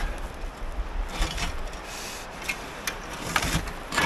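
A heavy old wooden board scraping and knocking against dirt and debris as it is lifted, with a few short knocks and a longer, louder scrape near the end.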